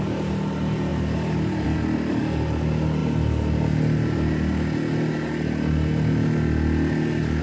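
A small open tour boat's engine running steadily while under way.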